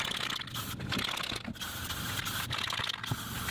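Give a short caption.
Aerosol spray-paint can (rattle can) hissing in a long series of short bursts with brief gaps between them as the nozzle is pressed and released, laying a coat of paint onto a model.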